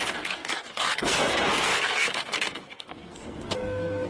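Loud, distorted crunching and clattering of a vehicle crash for about three seconds. Then a car horn sounds briefly near the end.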